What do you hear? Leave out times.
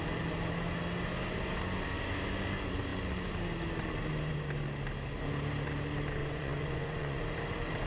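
Race car engine at racing speed on an oval.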